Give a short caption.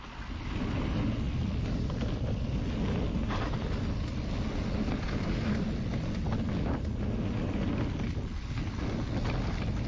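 A motor running steadily under way, with heavy wind buffeting the microphone.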